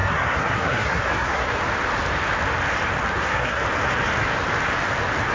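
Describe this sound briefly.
Steady road noise of a car driving at highway speed: tyre roar and engine drone, unbroken and even.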